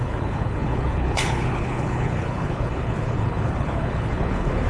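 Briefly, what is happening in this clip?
Steady city road traffic heard on the move.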